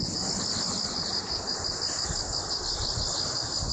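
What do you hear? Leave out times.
Insects chirring in a steady high trill, over a low rushing noise that rises and falls.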